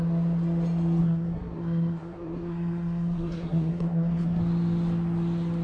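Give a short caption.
Knocks and clanks of boots and hands on the steel ladder rungs inside a tower crane's lattice mast during the descent.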